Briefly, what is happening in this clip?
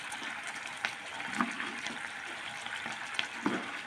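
Steady hiss of heavy rain, with scattered short knocks of a knife cutting on a wooden cutting board.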